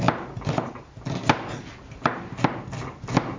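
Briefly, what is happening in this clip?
Kitchen knife chopping green pepper and onion on a wooden cutting board.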